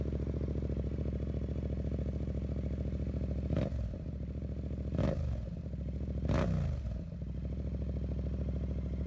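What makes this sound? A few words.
motorcycle exhaust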